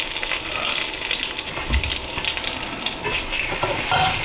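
Eggs sizzling as they fry in a nonstick frying pan, with a plastic spatula scraping and clicking against the pan as it is worked under an egg to flip it.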